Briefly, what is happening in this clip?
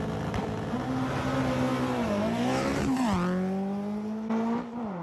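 Import drag-race car at full throttle down the strip.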